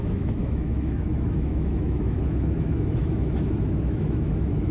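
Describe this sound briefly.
Cabin noise beside the wing of a Boeing 777-300ER with GE90-115B engines as it touches down and rolls out on the runway: a loud, steady low rumble.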